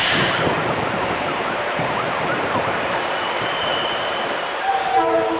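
FL9 diesel locomotive approaching on jointed track work with a steady rumble of engine and wheels, then two short blasts of its horn near the end.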